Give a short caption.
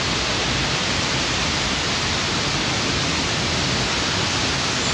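Heavy rain falling steadily: a dense, even hiss with no breaks.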